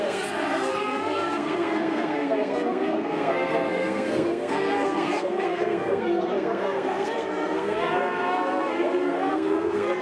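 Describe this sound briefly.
Several motorcycle-engined carcross buggies racing on a dirt track, their engines revving up and down over one another as they accelerate and lift through the corners.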